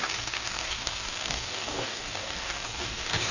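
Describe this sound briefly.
Sliced onions sizzling in hot oil as they are tipped into a kadhai of tempered whole spices, the sizzle starting suddenly. Later a steel spatula stirs them, with a few short knocks of metal on the pan.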